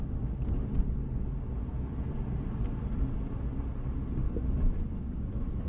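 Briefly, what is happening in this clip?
Subaru Impreza WRX STI's turbocharged flat-four engine and tyre noise heard from inside the cabin while driving a winding mountain road: a steady low drone that shifts in pitch as the car slows and speeds up through the bends, with a few light clicks and knocks from the road surface.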